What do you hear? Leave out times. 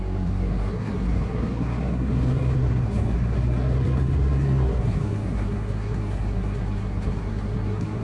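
Scania N230UD bus engine running, heard from inside the passenger saloon.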